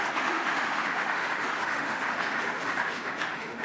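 Large seated audience applauding, a dense steady clatter of many hands clapping that thins out and dies away near the end.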